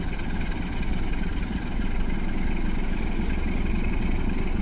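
Sulzer 12LDA28 diesel engine of a CFR 060-DA locomotive running with a steady drone, a little louder about a second in.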